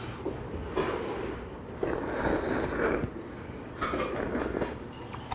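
A man slurping spicy tonkotsu ramen noodles from chopsticks: a few noisy slurps, the longest lasting about a second from about two seconds in.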